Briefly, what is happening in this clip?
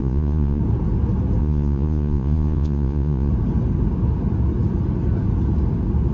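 Steady low rumble of cabin noise inside a Boeing 737-8 MAX airliner in flight: engine and airflow noise holding an even level with no change in pitch.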